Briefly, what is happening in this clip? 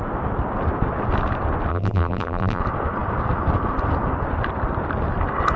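Riding noise of a fat-tire e-bike on pavement: wind buffeting the microphone over a steady rolling hum.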